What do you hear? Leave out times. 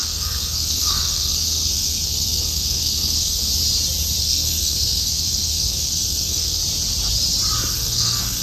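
A crow cawing in several series of short harsh calls, a few caws in quick succession each time, over a steady high-pitched insect chorus and a low background rumble.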